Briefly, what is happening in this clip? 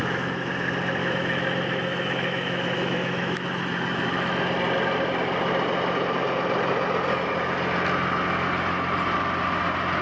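Peterbilt semi truck's diesel engine idling steadily: an even low drone that neither revs up nor dies away.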